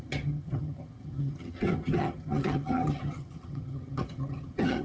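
Scattered light knocks, bumps and rustling of someone climbing a tall frame and rummaging among things on a high shelf, with a few louder knocks about two seconds in and near the end.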